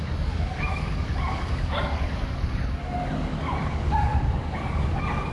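A dog yipping and whining over and over, short high calls about one or two a second, over the steady low rumble of street traffic.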